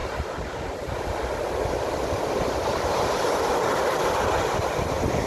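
Ocean waves breaking on a sandy beach, the surf washing in as a steady rush that swells to its loudest around the middle.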